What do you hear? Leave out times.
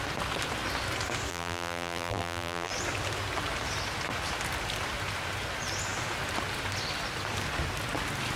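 Steady rain hiss with irregular, sharp drip taps of raindrops landing.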